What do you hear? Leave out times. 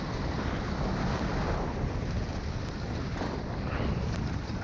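Wind rushing over the microphone of a skier's camera at speed.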